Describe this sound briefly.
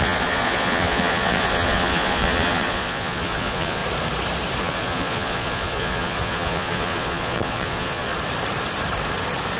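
Seasonal spring-fed stream running full with storm water, pouring over a small drop in a steady rush.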